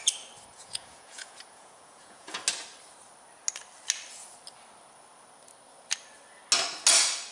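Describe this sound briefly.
Small metal clicks and taps as a fuel shutoff solenoid is threaded into a carburetor's float bowl and snugged with an open-end wrench.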